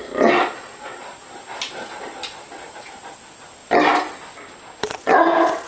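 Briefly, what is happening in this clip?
Great Danes barking in about seven loud single barks, in three groups, while waiting to be fed.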